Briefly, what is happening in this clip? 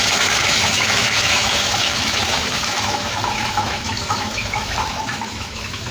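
Tamarind water poured from a steel pot into a hot kadai of tempered mustard seeds and curry leaves, hissing and splashing as it meets the hot oil.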